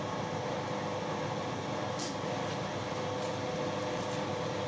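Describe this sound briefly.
Short clicks and knocks of the milling machine vise and steel angle being handled and set.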